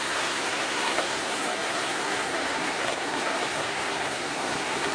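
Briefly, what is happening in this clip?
Heavy rain pouring steadily onto a city street and pavement, a dense unbroken hiss of water with no let-up.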